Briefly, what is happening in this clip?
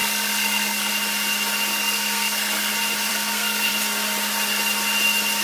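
Milling machine cutting a helical gear, running with a steady electric hum.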